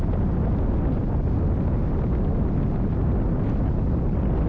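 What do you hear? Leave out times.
Onboard sound of a NITRA 22 race boat running at speed: its V8 engine's steady low rumble mixed with wind buffeting the microphone.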